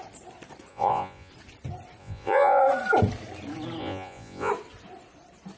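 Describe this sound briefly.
A pack of dogs barking, short barks coming in irregular runs.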